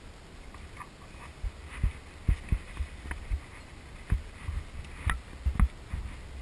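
Irregular thumps and clicks of rappelling gear, rope and the climber's body knocking against a sandstone rock face during a descent. A sharp click a little past five seconds in is the loudest, followed by a second one half a second later.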